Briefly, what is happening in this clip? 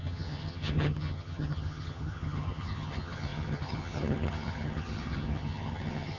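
Street sound while walking along a pavement.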